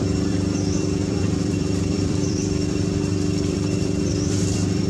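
Steady low engine hum that holds the same pitch throughout, with a short high chirp repeating about once a second.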